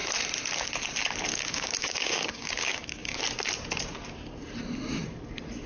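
A foil Magic: The Gathering booster pack wrapper crinkling and crackling as it is torn open. The crackle dies away about three and a half seconds in, leaving a soft rustle of the cards being handled.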